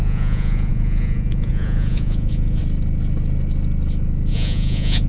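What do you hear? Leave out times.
Fabric cab curtains rustling and scraping as they are drawn and adjusted, in a few short bursts.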